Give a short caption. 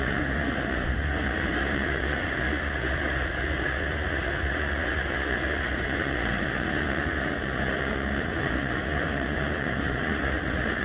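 Heavily amplified recording noise: a steady hiss with a low rumble underneath, unchanging throughout, with no distinct clicks or voices standing out.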